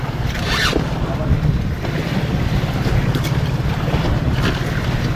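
Boat engine running steadily with an even low pulse, with a short zip-like scrape about half a second in.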